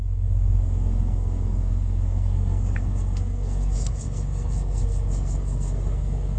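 Semi truck's diesel engine running at a crawl, a steady low hum heard from inside the cab. A run of quick light ticks, about four a second, comes in the middle for roughly three seconds.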